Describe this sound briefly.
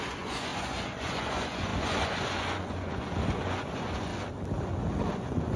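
Ground spinner firework (chakri) burning on a concrete floor.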